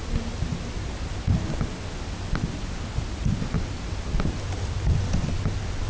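Computer keyboard keys clicking as code is typed: a dozen or so separate taps at irregular spacing over a low steady hum.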